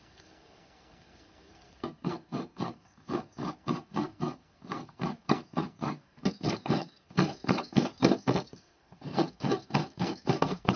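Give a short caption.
A fresh coconut half being scraped on a coconut grater.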